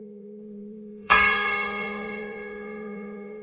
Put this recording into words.
Frazé (Eure et Loir), Église Notre Dame, Une seule cloche - le Glas